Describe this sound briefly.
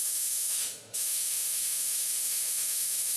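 Compressed-air blow gun hissing steadily as it is aimed along the hood's panel gaps and edges.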